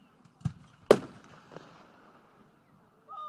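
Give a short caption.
Fireworks bangs.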